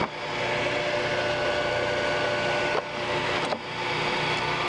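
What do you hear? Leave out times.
Challenge EH3A three-head paper drill running steadily with its electric motors humming. Several times the pitch swoops briefly downward as the hollow drill bits are driven through the paper stack.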